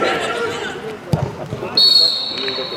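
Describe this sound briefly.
Men's voices calling out across a training pitch.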